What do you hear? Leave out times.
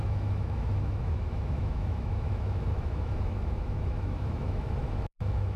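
Steady low rumble of engine and road noise inside a car's cabin while driving at highway speed.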